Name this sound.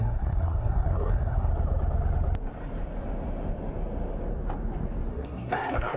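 motorcycle engine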